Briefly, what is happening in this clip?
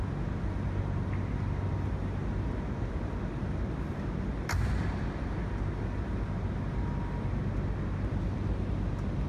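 1961 Chevrolet Impala's engine idling steadily.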